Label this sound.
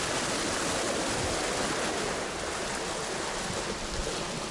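ocean waves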